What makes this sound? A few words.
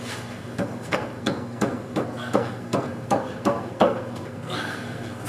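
harmonic balancer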